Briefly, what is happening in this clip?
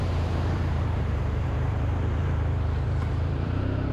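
Can-Am 1000's V-twin engine running while riding, its note rising and falling several times with the throttle over a dense low rumble.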